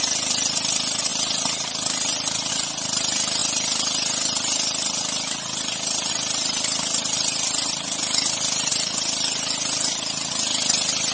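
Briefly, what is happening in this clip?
Outboard motor of a wooden motorized canoe running steadily at cruising speed, with water rushing along the hull.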